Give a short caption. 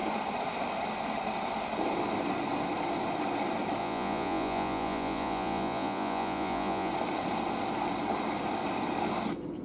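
Dometic WMD1050 compact front-loading washing machine in its wash tumble: the motor runs steadily while the load splashes in the drum.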